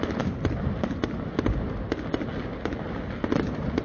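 Fireworks display: aerial shells bursting in an irregular string of sharp bangs and cracks, several a second, over a continuous background of noise.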